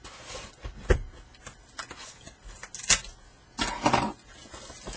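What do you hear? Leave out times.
Plastic shrink-wrap being slit and torn off a cardboard trading-card box, crinkling in irregular bursts with sharp clicks. Later come the rustle of the box being opened and a stack of foil card packs being handled.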